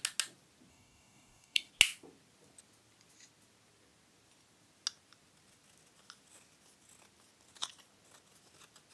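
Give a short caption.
Makeup being scraped out of its containers.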